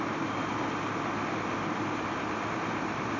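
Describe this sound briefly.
Steady, unbroken drone of fire apparatus engines running at the fire scene.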